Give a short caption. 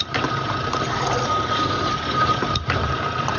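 Motor-driven spinning machine for seaming oil filter cans, running with a steady whine and mechanical rattle while a can turns under its seaming rollers.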